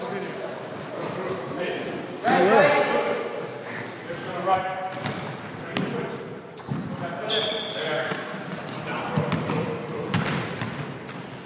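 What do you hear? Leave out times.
Basketball dribbled on a hardwood gym floor, with repeated bounces, and players' voices calling out during play, all echoing in the gym.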